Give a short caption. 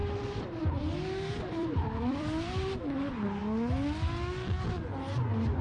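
Drift car's engine revving hard, its pitch rising and falling again and again as the throttle is worked, over the hiss and squeal of the rear tyres spinning and sliding sideways.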